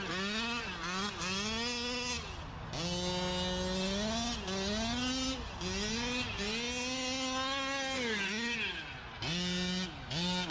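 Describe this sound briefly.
A radio-controlled truck's motor revving hard and easing off again and again, a pitched whine that climbs and falls with each burst of throttle.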